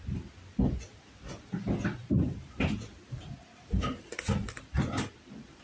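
A string of soft, irregular taps and light clicks, about one or two a second with a quicker cluster in the second half, as red dye powder is tapped out of a small plastic pot and worked with a knife over a steel pan of wet fibre.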